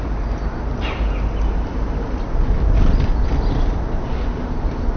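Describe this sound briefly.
Outdoor ambience.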